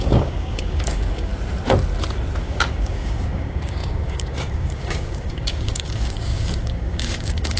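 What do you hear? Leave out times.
Shopping handled in and around a car: a plastic-wrapped tissue pack rustling and being set down.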